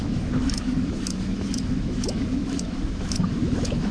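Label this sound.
fishing reel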